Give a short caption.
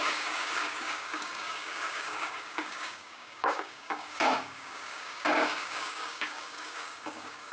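Chicken drumsticks in a thick soy-chilli sauce sizzling in a frying pan over a raised flame, stirred and turned with a wooden spatula that knocks against the pan at irregular moments; this is the last minute of high-heat tossing that finishes the dish.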